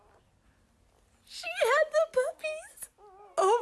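A woman's high, wavering, emotional cries and whimpers, beginning about one and a half seconds in and rising to a louder wail at the end, after a faint, quiet start.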